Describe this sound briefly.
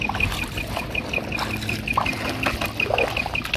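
Hands splashing and sloshing in shallow muddy water, with irregular splashes.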